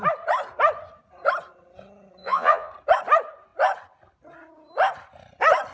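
Dogs barking, a German Shepherd and a mixed-breed dog facing off, in quick runs of sharp barks with short pauses between the runs.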